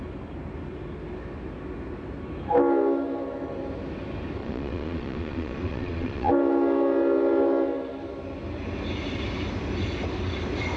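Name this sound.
train horn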